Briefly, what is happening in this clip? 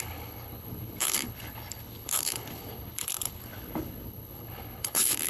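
Coiled bundle of car-audio amp wiring being handled and bound up by hand: about eight short scratchy rasps.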